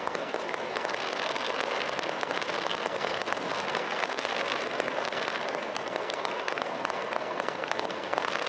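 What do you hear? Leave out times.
Large fireworks display: a continuous, dense barrage of overlapping shell bursts and crackling, with no pause between them.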